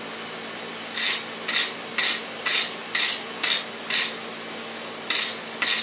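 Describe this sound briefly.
Repeated scratchy scrubbing strokes on a forged steel bar at the anvil: a dense flurry.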